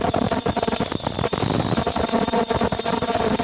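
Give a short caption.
Automated production-line machine with a belt conveyor running steadily at about 23 pieces a minute, feeding cardboard sheets: a continuous mechanical clatter of dense rapid clicks and rattles over a steady high whine.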